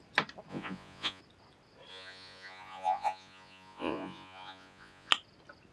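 Wet mouth clicks and smacks of a person chewing a mouthful of curry and rice, irregular sharp clicks with a few softer squelching stretches in the middle.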